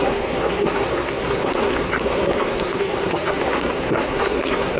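Gulping and swallowing from a jug close to a headset microphone: irregular soft clicks and mouth noises over a faint steady hum.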